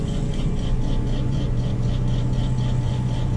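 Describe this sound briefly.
Large mobile crane's diesel engine running steadily under a lift, with a fast even rattle over its hum.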